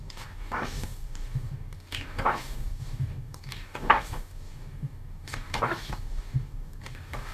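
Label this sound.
book pages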